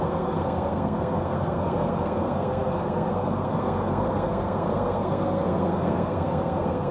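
Tractor-driven wheat thresher running steadily under load as wheat sheaves are fed into it: a loud, even machine drone with a low hum.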